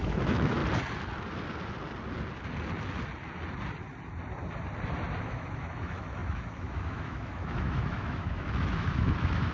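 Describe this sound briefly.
40 hp two-stroke outboard motor running at speed and driving a small fibreglass dory, with wind buffeting the microphone and water rushing past the hull.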